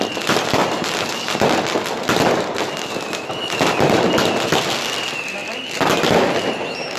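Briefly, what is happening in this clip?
New Year's Eve fireworks and firecrackers going off in dense, irregular volleys of bangs and crackles, with a wavering high-pitched tone underneath through most of it.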